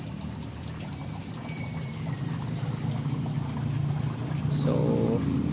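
Return water from an aquaponic grow bed pouring out of its outlet pipe into a fish pond, a steady splashing trickle.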